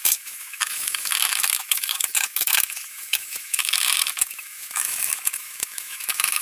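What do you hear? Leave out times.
Small screwdriver working screws in a bench power supply's metal case and heatsink: an irregular run of metallic clicks and scraping.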